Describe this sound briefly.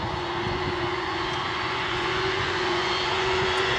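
Airbus A300-600 airliner's twin jet engines running with a steady whine as the aircraft rolls along the runway, growing gradually louder.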